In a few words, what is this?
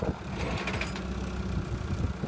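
forklift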